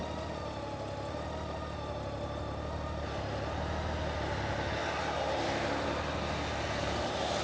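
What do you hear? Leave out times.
Honda Gold Wing GL1800 under way, its flat-six engine running steadily along with road and wind noise.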